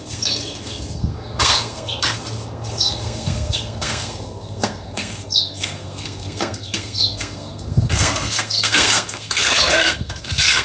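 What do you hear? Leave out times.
A steel mason's trowel scraping and clinking against wet sand-and-cement mortar: a run of short, irregular scrapes and taps as mortar is scooped up and packed into a hole in a brick wall.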